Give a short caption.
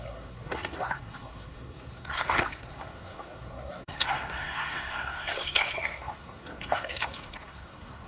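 Water trickling and sloshing, with scattered small splashes.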